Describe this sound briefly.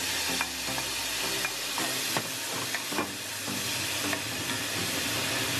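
Shrimp sizzling in hot butter in a cast-iron skillet as they go in and are stirred with a wooden spatula.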